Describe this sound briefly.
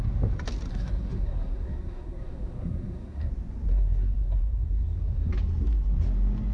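Wind buffeting the microphone of a camera mounted outside a moving 2003 Subaru Forester, over the car's rumble on a snowy, icy dirt road, with scattered clicks and knocks.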